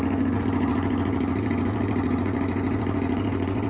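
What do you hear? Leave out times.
Z200X motorcycle engine with an Akrapovic M1 exhaust, idling steadily at an even pitch.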